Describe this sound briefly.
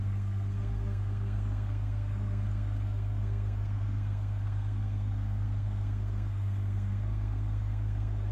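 JCB 8018 mini excavator's diesel engine running steadily while the boom and upper body are worked, with a few faint clicks.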